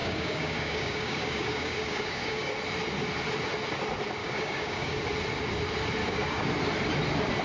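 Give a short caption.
A Class 66 diesel freight locomotive, with its EMD two-stroke V12 engine, passes close by hauling a long rake of open box wagons. The wagons' wheels run on the rails with a steady high ringing tone over the rumble.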